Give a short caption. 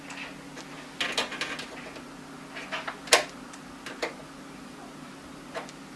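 Metal pliers clicking and tapping against small nuts on the back of a computer case as the nuts are tightened onto the reservoir's mounting screws.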